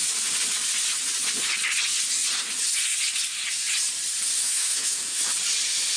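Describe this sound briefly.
Compressed-air blow gun hissing in long blasts, blowing dirt and debris off the top of a fuel tank around the fuel pump's lock ring.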